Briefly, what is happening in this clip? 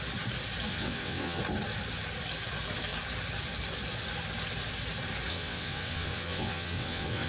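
Kitchen tap running as hands are washed at the sink, over the steady sizzle of stuffed chicken breasts searing in hot avocado oil in a skillet, with a couple of light knocks.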